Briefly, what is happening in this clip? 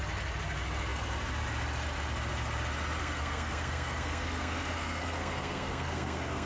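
Range Rover Classic driving, its engine running steadily under loud road and wind noise coming up through the cut-open floor.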